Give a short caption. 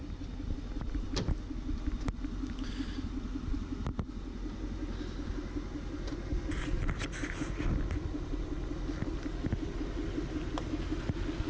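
Ford 6.4-litre Power Stroke V8 diesel pickup running steadily at low speed, a continuous low rumble with a few sharp knocks.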